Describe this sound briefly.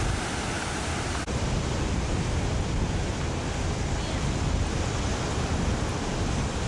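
Ocean surf washing onto the beach, a steady rushing noise, with wind buffeting the microphone in a low rumble.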